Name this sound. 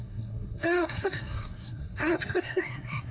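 vocal calls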